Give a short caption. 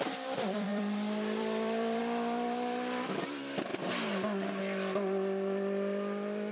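Racing cars on a hillclimb course accelerating past one after another at full throttle, their engines revving up and dropping back in pitch with each gear change.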